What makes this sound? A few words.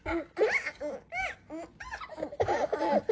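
laughter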